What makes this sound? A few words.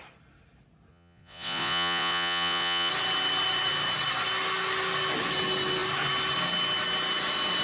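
drill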